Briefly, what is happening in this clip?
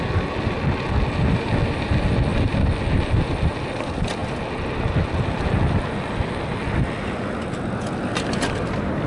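Wind buffeting the microphone of a moving e-bike, a gusty low rumble over road and tyre noise.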